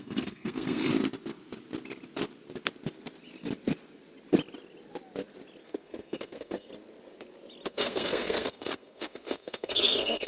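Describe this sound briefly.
Leaves and stems rustling and crackling as someone moves through a patch of bean plants.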